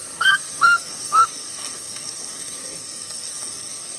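Baby monkey giving four short, high, arched coo calls in quick succession in the first second and a half, over a steady high insect buzz.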